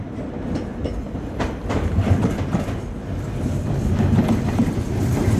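Nankai 50000-series Rapi:t electric train running slowly past, its wheels clicking irregularly over the rail joints, with a low rumble that grows louder in the second half as it draws near.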